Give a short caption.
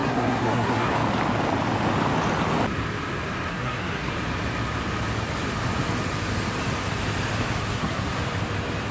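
Orange 1920s Peter Witt-type Milan tram rolling slowly along its track, a steady running rumble with a few faint whining tones.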